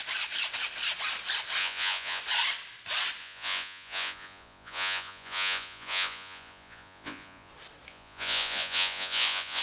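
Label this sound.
tyre scrubbing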